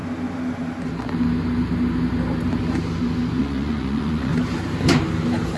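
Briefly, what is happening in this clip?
Riding mower engine running steadily at idle.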